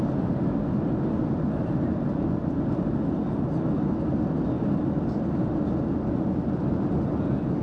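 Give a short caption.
Cabin noise of a Ryanair Boeing 737-800 in cruise: a steady, deep rush of engine and airflow noise that does not change.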